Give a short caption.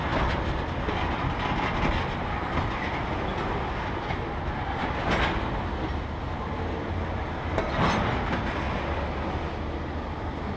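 Freight train of tank cars rolling past on the rails, a steady rumble with wheels clicking over rail joints. A few brief, sharper wheel sounds stand out.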